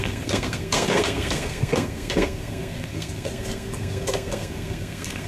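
Handling noise: a few short knocks and bumps, the loudest a little under a second in, over a faint steady hum.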